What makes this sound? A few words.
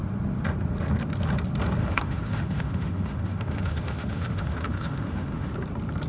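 liquid pouring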